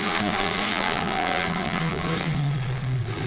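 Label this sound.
buggy engine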